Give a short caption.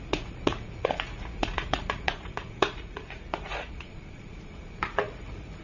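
Plastic spoon scraping and tapping inside a plastic bowl as sauced instant noodles are emptied out of it, a quick run of clicks and knocks.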